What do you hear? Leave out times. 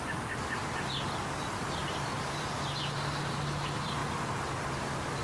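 Small birds chirping in short, repeated high calls over a steady outdoor background hum.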